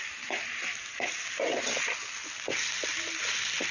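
Metal spoon stirring tomatoes, shallots and green chillies frying in oil in a metal pot over a steady sizzle, with a few sharp clinks of the spoon against the pot, the loudest about half a second in, just past a second and near three seconds.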